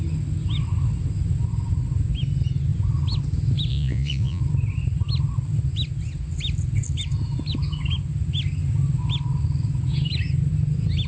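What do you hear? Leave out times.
Many short, high bird chirps and quick down-sweeping notes throughout, over a steady low rumble, with a faint steady high whine.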